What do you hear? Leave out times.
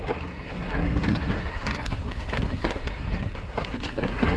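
Mountain bike descending a rocky dirt trail: tyres crunching over dirt, gravel and rock, with frequent knocks and rattles from the bike over the bumps.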